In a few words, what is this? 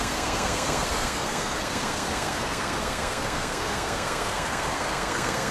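wind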